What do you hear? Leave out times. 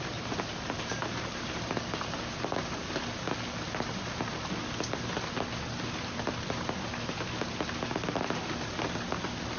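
Steady rain falling, an even hiss with many separate drops tapping at irregular moments throughout.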